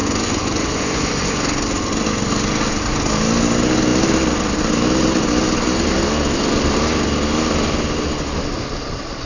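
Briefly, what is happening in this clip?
Trail motorcycle engine running steadily as the bike climbs an icy dirt track, heard from a helmet camera with low rumble on the microphone.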